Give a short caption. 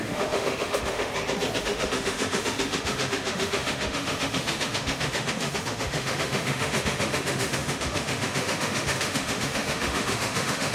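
Norfolk & Western Class J 611 steam locomotive working hard as it approaches and passes close, its exhaust beating in a fast, even rhythm and growing louder.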